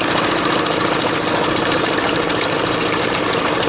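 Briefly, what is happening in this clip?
Pontoon boat's outboard motor idling steadily at the dock.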